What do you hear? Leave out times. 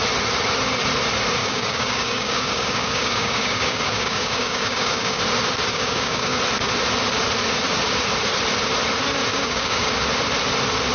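Honeybees buzzing steadily around an opened hive.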